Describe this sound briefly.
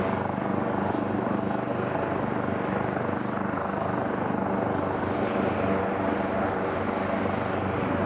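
A helicopter's turbine engine and rotor running steadily, a constant whine over a deep hum, without any rise or fall.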